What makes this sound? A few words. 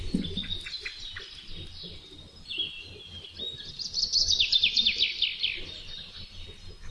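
songbird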